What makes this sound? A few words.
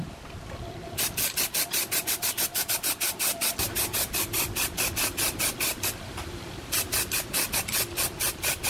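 spray can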